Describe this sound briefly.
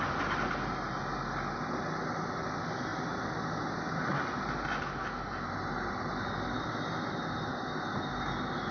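Terex TLB 740S backhoe loader's diesel engine running steadily under load as the backhoe arm digs and swings.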